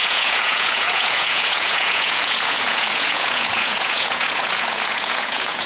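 Audience applauding, slowly dying away.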